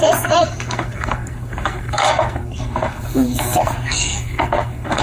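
Short bits of a small child's voice, with scattered small clicks and rustles from hands working a painted egg carton and pipe cleaners, over a steady low hum.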